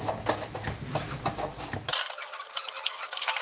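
Irregular light metallic clicks and rattles of an electric radiant heater's wire guard grille and sheet-metal casing being handled.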